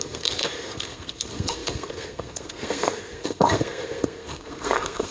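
Knife blade carving a spruce paddle shaft, pulling shavings off the wood: short scraping crackles that come at irregular intervals.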